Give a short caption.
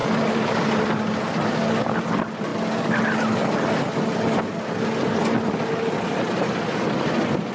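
A tractor-driven forage chopper cutting and chopping a standing green oat crop.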